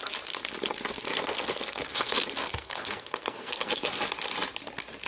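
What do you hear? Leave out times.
Foil wrapper of a large chocolate egg crinkling and rustling as hands peel it off, with a few brief pauses.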